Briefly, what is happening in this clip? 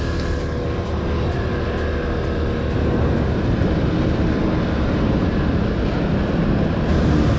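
ATV engines running under load as quads climb a muddy trail. The engine note shifts and the level jumps abruptly several times.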